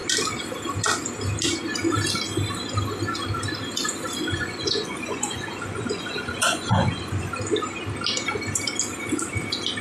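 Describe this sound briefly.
Egg-battered pieces of jenang frying in oil in a wok: a soft sizzle with scattered crackling pops of spitting oil over a low steady hum.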